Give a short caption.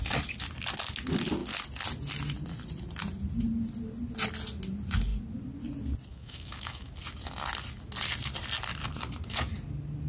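Small plastic sticker wrapper being crinkled and torn open by hand, in several spells of sharp crackling.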